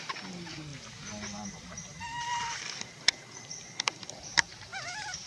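Macaques calling: a string of short pitched calls that slide in pitch, a few sharp clicks a little past the middle, and a wavering, quavering cry near the end.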